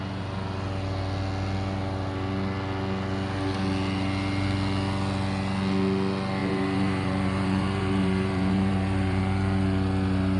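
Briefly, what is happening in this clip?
Walk-behind lawn mower's small engine running steadily as it is pushed across the grass, cutting.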